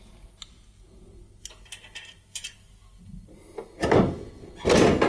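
Tumble dryer's metal side panel being pulled off the cabinet: a few faint clicks, then two loud knocks and rattles about three and a half and four and a half seconds in.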